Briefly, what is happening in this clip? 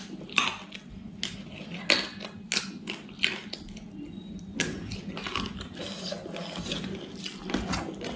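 Close-miked eating by hand: fingers mixing rice against a stainless steel plate, and chewing with many quick, irregular crunches and mouth clicks as raw wild eggplants are bitten.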